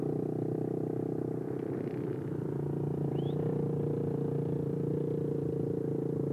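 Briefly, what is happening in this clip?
Small trail motorcycle engine running at a steady, even pitch.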